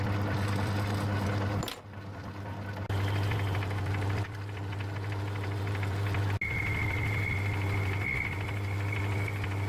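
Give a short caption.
A metal lathe running, turning a bar with a steady motor hum, while the tool cuts the metal. The sound breaks off abruptly several times.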